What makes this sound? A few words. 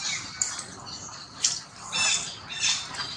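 monkey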